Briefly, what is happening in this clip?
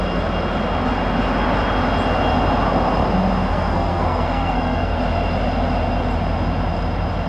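A CSX diesel-electric locomotive running light, with no train behind it, passes by.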